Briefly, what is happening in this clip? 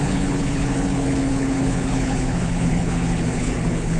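Maruti Suzuki car driving at speed, heard from inside the cabin: a steady engine drone under road and wind noise.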